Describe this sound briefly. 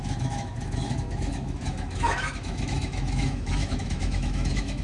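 A car engine running loudly.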